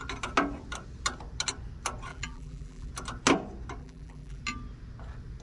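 Metal wrench clicking and clinking on the sawmill guide arm's adjustment bolts and jam nuts as they are tightened: an irregular string of sharp metal clicks, a few with a short ring.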